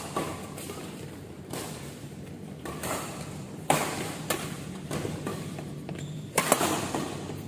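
Doubles badminton rally: sharp racket strikes on the shuttlecock, irregularly about a second apart with a quick flurry of hits near the end, each echoing in the large hall.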